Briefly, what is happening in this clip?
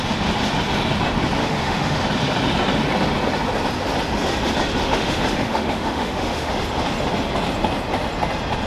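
Freight train passing close by: a steady, loud noise of wheels running on rail.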